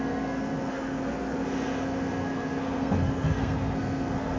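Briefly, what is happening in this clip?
Steady machinery hum of an indoor ice arena, made of several constant tones over a noisy haze, with faint scattered knocks from play on the ice.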